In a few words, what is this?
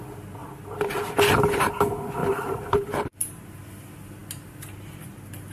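scooter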